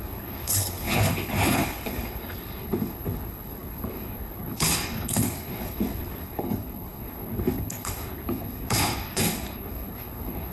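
Side cutters snipping through the nickel strip on a Milwaukee RedLithium battery pack: several sharp snaps spread over the seconds, two of them in pairs about half a second apart, with handling rustle between.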